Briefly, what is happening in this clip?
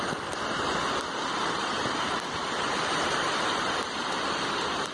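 Small waves washing in over the shallow sand at the shoreline, a steady rushing that swells and eases.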